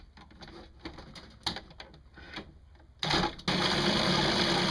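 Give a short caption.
Food processor grinding raw lizardfish fillets with salt and egg white into surimi paste. A few knocks and clatters of the lid and bowl.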